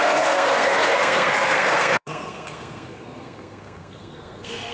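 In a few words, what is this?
table tennis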